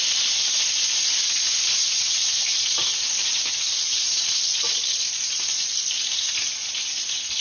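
Beef smash burger patties sizzling in a frying pan: a steady hiss that slowly dies down, with a few faint taps of a spatula in the pan.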